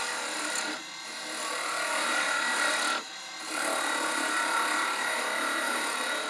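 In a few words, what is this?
wood lathe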